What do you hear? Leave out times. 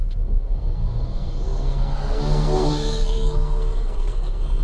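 Steady low rumble of a vehicle travelling along a paved road: engine, tyre and wind noise.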